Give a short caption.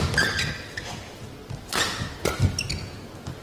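Badminton rally.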